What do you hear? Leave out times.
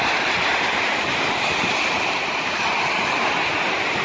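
Small waves breaking and washing up a sandy beach, a steady rush of surf, with some wind on the microphone.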